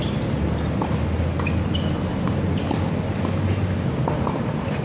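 Footsteps and scattered light taps on an outdoor hard tennis court, with a faint low hum through the first half.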